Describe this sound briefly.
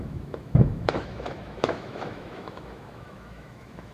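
Fireworks going off.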